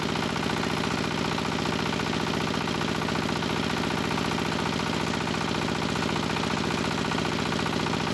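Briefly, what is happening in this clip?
A small belt-driven rice hulling mill running steadily while it mills paddy fed from its hopper.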